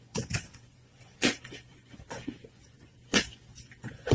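Irregular sharp clicks and knocks, about six, from feeder bowls and containers being handled while loose superworms are picked up.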